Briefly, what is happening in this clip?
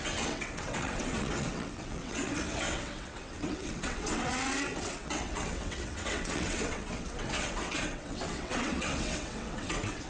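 School desks and plastic-shell chairs with metal legs being dragged, scraped and knocked across a tiled classroom floor, many at once. There is a constant clatter of knocks with drawn-out scrapes and squeals.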